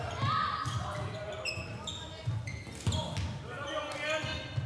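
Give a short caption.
Floorball being played in an echoing sports hall: sharp clacks of plastic sticks striking the ball, scattered through the play, with players calling out to each other now and then.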